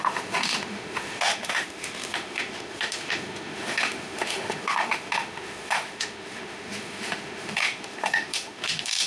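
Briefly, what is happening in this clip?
Hard plastic parts of a toy candy dispenser clicking and rattling as they are handled and fitted together, with small hard-coated chocolates rattling against the clear plastic. The clicks are irregular.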